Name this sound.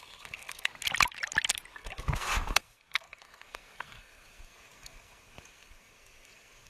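waterfall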